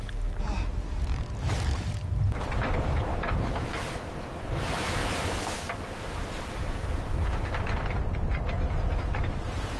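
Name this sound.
ocean waves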